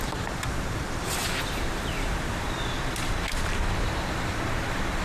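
Spinning rods being cast and worked from a boat deck: a few sharp swishes and clicks of casts and reels, over a steady low rumble.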